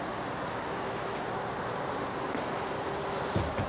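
Travel-trailer outdoor kitchen being closed up: a quiet background, one sharp click about two and a half seconds in, then a faint rustle and a soft low thump near the end as the exterior hatch comes down shut.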